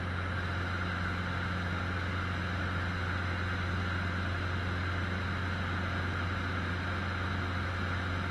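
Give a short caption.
Cessna 150's four-cylinder Continental O-200 engine and propeller droning steadily in cruise flight, heard inside the cabin. The drone holds an even pitch and level, with a low hum under a broad rushing hiss.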